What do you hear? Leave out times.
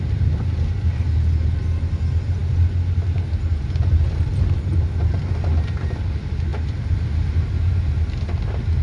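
Steady low rumble inside a taxi's cabin: engine and tyres on a wet city road.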